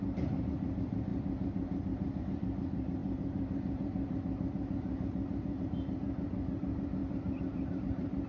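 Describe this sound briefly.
Diesel engine of a Sri Lanka Railways Class M10A locomotive idling with a steady low drone.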